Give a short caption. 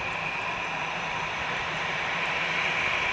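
Airbus A320-216 jet engines (CFM56-5B) running at taxi thrust.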